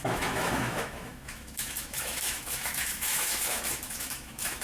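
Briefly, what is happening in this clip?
Hands handling hockey trading cards and foil pack wrappers.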